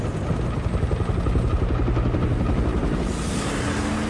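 Ambulance engine running hard as it drives through standing water, with a rumble of fast pulsing helicopter rotor chop; a hiss of spray swells up about three seconds in.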